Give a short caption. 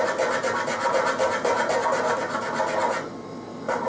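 Hand rasp filing the wooden neck of a mandolin, taking down the sides of the neck beside the fretboard in quick, continuous strokes.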